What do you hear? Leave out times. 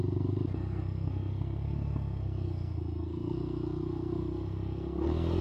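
Honda dirt bike engine running.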